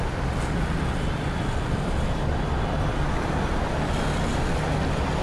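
A Honda motorcycle being ridden through city traffic: its engine running steadily under a rush of wind and road noise on the bike-mounted microphone.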